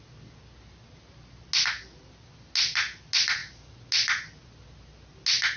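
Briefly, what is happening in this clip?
Mode button on a Christmas-light controller pressed again and again, stepping the light string through its flashing patterns: about fifteen sharp clicks at irregular intervals, several in quick pairs.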